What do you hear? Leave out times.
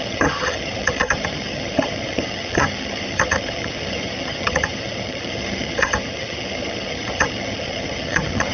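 Ice axe picks scraping and knocking on rock during dry tooling, carried through the axe shaft: scattered sharp clicks and knocks over a steady hiss.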